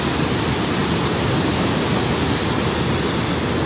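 Twin Falls waterfall rushing as a steady, even roar of white water.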